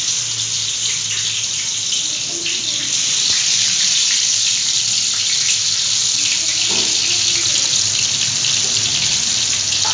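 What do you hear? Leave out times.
Pieces of rohu fish frying in hot oil in an aluminium kadai: a steady sizzle throughout, with a few light knocks of fish or utensil against the pan.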